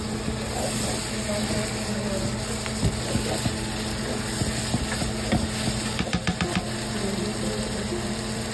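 A plastic spoon stirring tofu and vegetables in a nonstick pan, knocking and scraping against the pan now and then, with a quick run of five or six taps about two-thirds of the way through, over a steady low hum.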